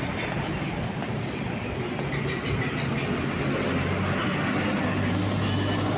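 Motor vehicle engine running amid steady street noise, its low hum growing louder toward the end.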